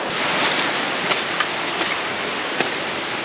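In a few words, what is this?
water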